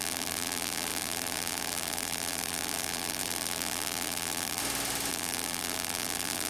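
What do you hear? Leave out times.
Beko WTK104121W front-loading washing machine spinning its drum at a steady speed: an even motor whine and hum that holds the same pitch and level throughout.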